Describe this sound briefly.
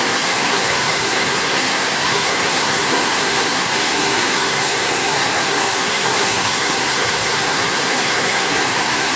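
Small waterfall spilling into a shallow rock pool: a steady, even rush of falling water.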